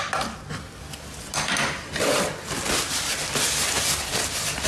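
Scattered light clicks and rustles of handling: a couple of sharp clicks at the start, brief scuffs a second or two in, then a run of small ticks.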